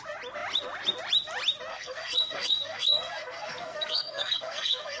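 Guinea pigs squeaking: a rapid series of short squeaks, each rising in pitch, about two to three a second.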